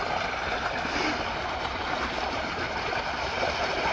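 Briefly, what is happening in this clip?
Water gushing steadily from a pipe into a concrete tank, with splashing as someone washes hands and face in the stream.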